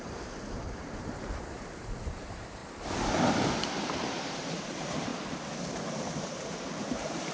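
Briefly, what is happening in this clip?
Ocean surf surging and washing over a rock ledge, with wind rumbling on the microphone.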